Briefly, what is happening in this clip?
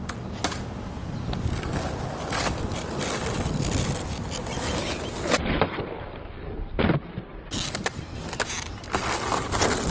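Skateboard wheels rolling over rough asphalt in a continuous gritty rumble, broken by repeated sharp clacks of the board against the ground.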